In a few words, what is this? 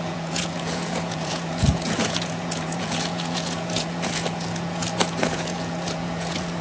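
oven fan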